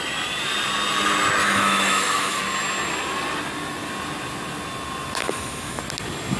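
Home-built Depron PZL P.11c model park flyer's electric motor and propeller whining as it flies past: the pitch rises and the sound swells, loudest about one and a half seconds in, then the pitch drops and it fades as the plane moves away. A sharp click, then a quick double click, near the end.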